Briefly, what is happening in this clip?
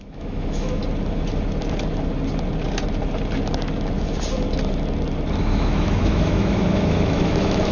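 A semi truck's diesel engine running steadily, heard from inside the cab.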